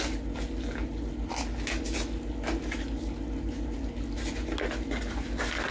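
Paper seasoning-mix packet being torn open and handled: scattered soft crackles and rustles, with a sharper tick about four and a half seconds in and a few more crinkles near the end.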